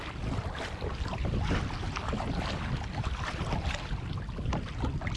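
Double-bladed kayak paddle strokes splashing and dripping in the sea, water lapping at the hull, over heavy wind rumble on the microphone.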